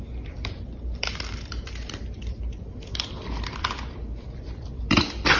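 Cats crunching dry kibble from a bowl: irregular crunches and small clicks, with a louder run of crunching near the end.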